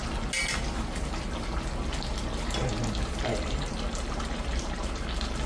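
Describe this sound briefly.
Fish stew simmering in a pot over a steady low hum, with two sharp metal clinks against the pot.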